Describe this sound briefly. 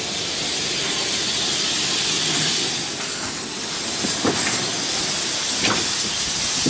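Saddle-tank steam locomotive No. 14 Charwelton moving slowly past close by. Steam hisses and grows steadily louder as it draws near, with a few metallic knocks.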